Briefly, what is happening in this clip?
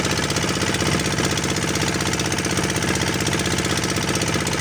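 Fishing boat's engine running steadily.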